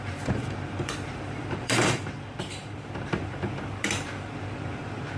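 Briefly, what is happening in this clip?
Metal fork and spoon clinking and tapping against plates while scooping mashed fermented cassava onto a spring roll wrapper.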